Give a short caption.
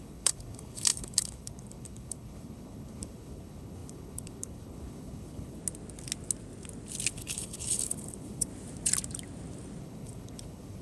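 Water splashing and bubbling in a shallow rocky tide pool.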